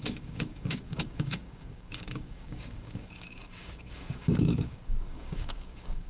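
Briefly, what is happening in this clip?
Small metallic clicks and scrapes of a precision screwdriver backing the screws out of a Robur safe deposit box lock, with the lock's metal parts clinking as they are handled.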